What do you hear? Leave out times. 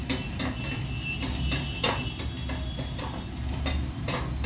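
Steel spatula stirring and scraping masala in a steel kadhai, many sharp metal-on-metal clicks and taps.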